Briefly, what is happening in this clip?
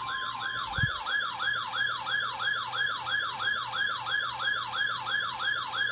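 NOAA Weather Radio's 1050 Hz warning alarm tone, one steady tone.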